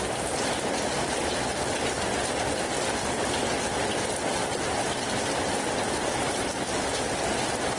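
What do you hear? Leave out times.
Steady heavy rain falling and splashing, with water streaming off a roof edge.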